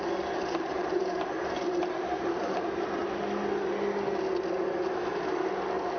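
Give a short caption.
Immersion blender running steadily at one speed, its blade churning potato pieces into a creamy liquid in a stainless steel pot.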